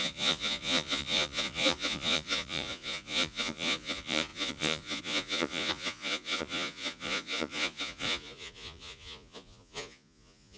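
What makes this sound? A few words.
hand saw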